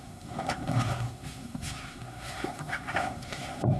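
Oracle card decks being handled and moved on a wooden tabletop: soft rustles and light taps, with one sharper tap near the end.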